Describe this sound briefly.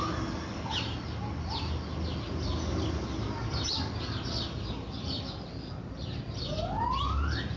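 Green-winged saltator (trinca-ferro) singing boiadeiro-style whistled phrases.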